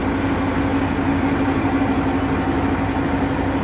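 Diesel semi-truck engine idling, a steady, even hum with a constant low drone.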